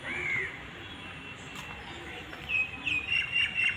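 Birds calling: one arched call just after the start, then a run of short, repeated high calls from about three seconds in.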